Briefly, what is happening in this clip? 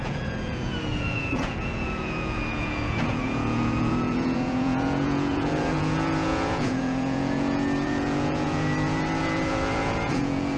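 Mercedes-AMG GT4's twin-turbo V8 heard from inside the cockpit, running hard on track.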